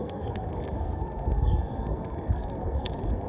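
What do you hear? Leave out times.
Scattered sharp clicks of a house finch pecking and cracking sunflower seeds on a plastic tray feeder, over a steady low background noise.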